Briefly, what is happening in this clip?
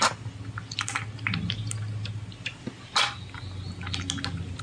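A piglet slurping and lapping milk from a stainless steel bowl: irregular wet smacks and slurps.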